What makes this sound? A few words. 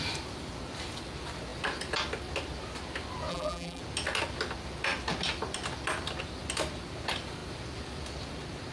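hand tools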